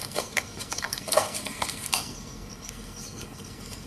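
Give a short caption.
Beagle puppy chewing a small plastic bottle: crackling, crunching plastic.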